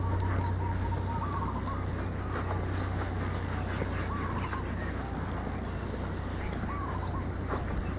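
A few short, wavering bird calls, one held steadily for about a second near the start, over a steady low hum.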